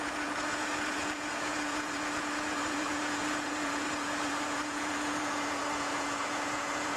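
Electric blender motor running steadily at one constant pitch, blending a mango lassi of mango pulp, soy yogurt, ice and water.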